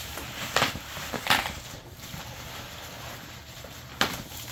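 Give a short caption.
Plastic bubble wrap rustling and crinkling as long sheets are pulled out of a cardboard box, with a few sharper crackles.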